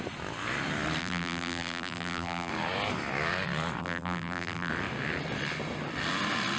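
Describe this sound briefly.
Several motocross dirt bikes' engines revving up and down as they race around the track, the pitch rising and falling with each throttle change.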